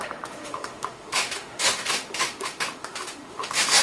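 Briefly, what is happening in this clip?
Irregular clicks and short rustling scrapes, in uneven clusters, over a faint steady low hum.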